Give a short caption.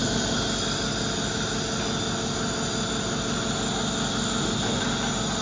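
Steady hissing background noise with a faint low hum, unchanging throughout.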